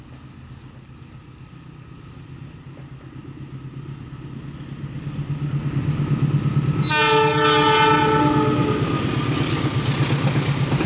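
CC206 diesel-electric locomotive hauling an empty freight train, its engine rumble growing steadily louder as it approaches and passes close by. One horn blast about seven seconds in, lasting about a second.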